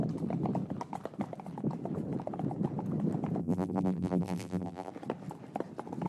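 Horse's hooves clip-clopping in a quick, steady run of hoofbeats on a packed dirt trail.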